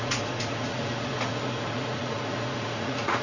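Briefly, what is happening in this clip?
Plastic binder pages and a sleeved trading card being handled: a few light clicks and ticks.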